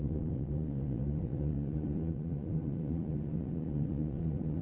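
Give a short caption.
Steady in-flight cabin noise of an Airbus A319-100 heard from inside the cabin: a dense low rumble of engines and rushing air, with a steady mid-pitched hum running through it.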